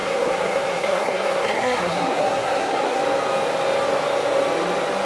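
Steady machine running noise: an even hiss with a constant low hum and a few faint steady tones, with no starts, stops or knocks.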